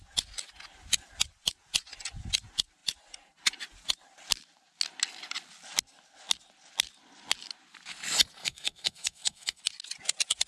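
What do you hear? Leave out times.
Tip of a Cold Steel SR1 tanto pocket knife (CPM S35VN steel) repeatedly jabbing and grinding into a stone block, crushing the stone to powder: a long string of sharp irregular clicks and ticks.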